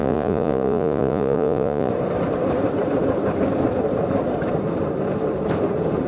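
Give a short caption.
Engine of a ride-on miniature locomotive running steadily under load as it pushes a snowplow through snow, its pitch wavering slightly.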